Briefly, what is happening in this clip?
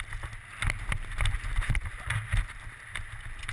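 Mountain bike descending a rocky, rooty downhill trail, heard from a helmet camera.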